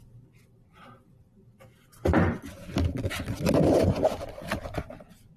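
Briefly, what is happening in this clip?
Handling noise from the recording device being picked up and moved.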